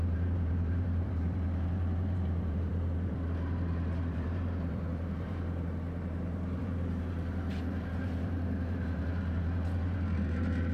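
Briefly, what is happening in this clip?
Jungheinrich forklift truck's engine idling steadily, a low even drone, with a few faint clicks.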